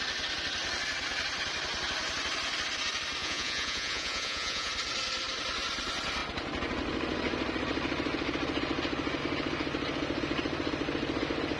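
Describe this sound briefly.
Engine-driven homemade circular saw cutting timber.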